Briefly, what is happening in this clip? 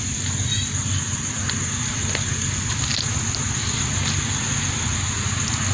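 Night insects, crickets, chirring in one steady high tone over a low even hum.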